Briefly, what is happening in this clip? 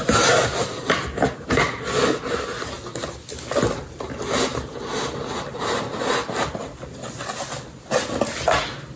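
Handling sounds of lithium pouch cells being slid into a plywood box.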